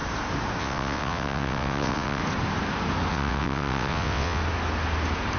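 City road traffic: a steady rush of passing cars, with a vehicle engine's low drone getting louder in the second half.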